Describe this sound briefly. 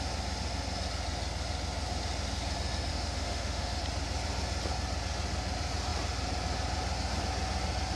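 Engine of a lifted 4x4 off-road truck running steadily at low revs as it crawls through deep snow, growing gradually louder as it approaches.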